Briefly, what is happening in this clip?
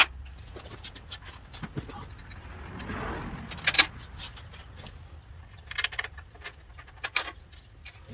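Hand work pulling a Clinton 1290 lawn-tractor engine: scattered clicks, taps and metallic clanks of tools and parts.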